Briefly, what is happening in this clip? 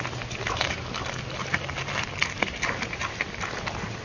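A greyhound chewing a piece of pizza.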